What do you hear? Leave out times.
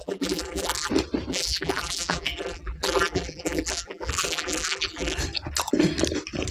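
Close-miked crunching and wet chewing of pani puri: crisp hollow puri shells filled with spicy green pani and stuffed with raw green chillies, bitten and chewed in irregular crackly bursts.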